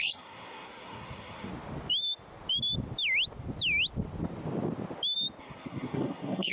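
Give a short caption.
A handler's whistled commands to a working sheepdog: a series of short, clear whistle notes, some held level and some dipping down and swooping back up, ending in a quick run of three dipping notes.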